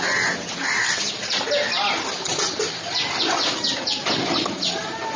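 Close-miked eating sounds: wet chewing and repeated sharp lip smacks and mouth clicks as rice and pork curry are eaten by hand.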